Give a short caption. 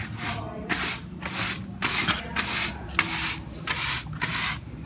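Push brooms sweeping a dirt-covered paved yard.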